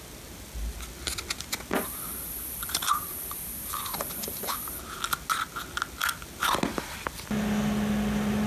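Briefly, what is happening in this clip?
Plastic screw lid of a Vaseline petroleum jelly jar being handled and twisted open: scattered small clicks and rubbing, with a few sharper snaps.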